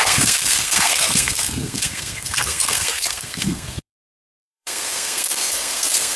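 Water sloshing and splashing as a person wades through a shallow muddy pond, in quick irregular bursts. It cuts off suddenly about four seconds in. After a short silence comes a fainter, steady background with light rustling.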